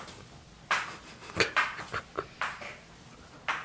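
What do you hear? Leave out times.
A cat's paws scrabbling and skidding on a laminate floor as it dashes and spins: a string of quick, uneven scuffs and light thumps.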